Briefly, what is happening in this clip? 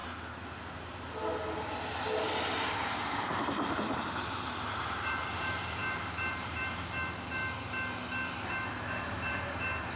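Norfolk Southern GE AC44C6M diesel locomotive approaching, its rumble growing steadily louder.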